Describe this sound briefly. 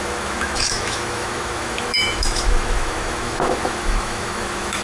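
Metal spoon stirring juice in a glass tumbler, clinking against the glass in a run of sharp, irregular clinks.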